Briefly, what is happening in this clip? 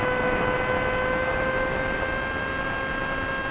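Steady whine from a flying wing's brushless motor drive, with a row of overtones over a constant hiss in the FPV recording.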